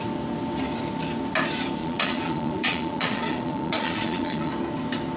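Metal spoon stirring and scraping spice paste being sautéed in a stainless steel frying pan, clinking sharply against the pan about seven times from about one and a half seconds in. A steady hum runs underneath.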